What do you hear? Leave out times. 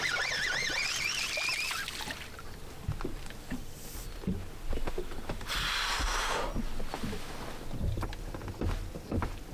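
A small bass being reeled in and lifted aboard.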